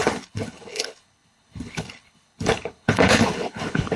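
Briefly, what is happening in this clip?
Old wrapping tape being torn and peeled off an AW11 MR2 chassis wiring harness, with crinkling and rustling as the wires are handled, in irregular bursts.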